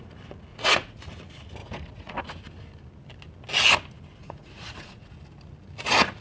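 Clip point blade of an old stockman pocket knife slicing through a sheet of paper: three louder slicing strokes about two and a half seconds apart, with fainter strokes between. The blade cuts cleanly, the freshly sharpened clip point passing the paper test.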